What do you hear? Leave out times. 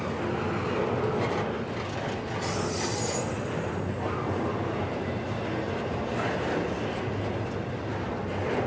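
Double-stack intermodal well cars of a freight train rolling slowly past: steady rumble and clatter of steel wheels on the rails.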